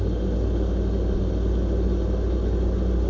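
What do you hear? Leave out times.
Genie S-40 boom lift's engine running steadily under hydraulic load as the boom is raised, with a steady whine over the engine drone.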